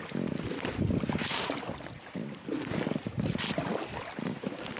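Double-bladed kayak paddle stroking through river water beside an inflatable kayak, with two splashes about two seconds apart. Wind rumbles on the microphone.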